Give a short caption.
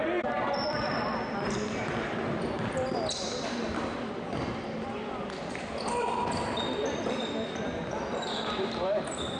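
Basketball game in a gymnasium: a ball bouncing on the hardwood court amid players' and spectators' shouting voices, with the hall's echo.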